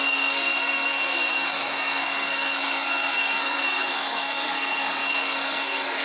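A loud, steady rushing noise with a thin high whistle running through it, like a blower; it cuts off abruptly about a second before the end.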